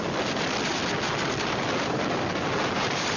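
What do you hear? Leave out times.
Helicopter running on the ground with its main rotor turning: a loud, steady rush of turbine and rotor noise, with the rotor downwash buffeting the microphone.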